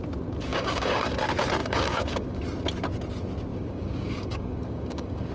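Takeout food packaging being handled: rustling with a few sharp clicks for about a second and a half, then a low steady hum.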